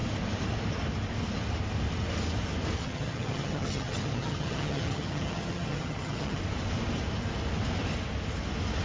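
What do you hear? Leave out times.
Container freight train's loaded flat wagons rolling steadily past: a continuous rumble of steel wheels on the rails.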